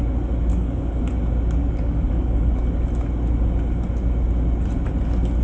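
Steady low background hum, with scattered faint clicks from hands pulling apart grilled chicken.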